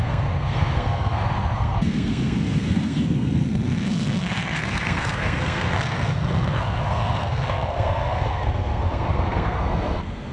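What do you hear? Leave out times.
F-15 Eagle fighter jets taking off, their twin jet engines at full power with afterburners lit: a loud, continuous jet roar. It changes abruptly several times as the audio cuts from one takeoff to another.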